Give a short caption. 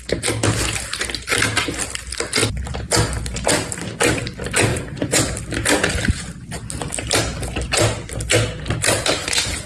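Slime being mixed and squished, giving quick, irregular sticky crackles and pops.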